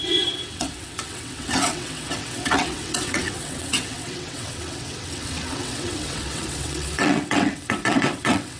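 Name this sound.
stirring spoon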